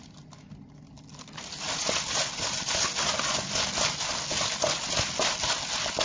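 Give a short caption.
A plastic food-prep glove crinkling and rustling as a hand handles raw chicken in a stainless steel bowl.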